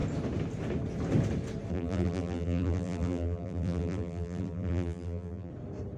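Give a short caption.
Inside a moving MAZ 105 articulated city bus: a steady low running rumble of the bus with frequent rattles and clatter from the body and fittings over the road.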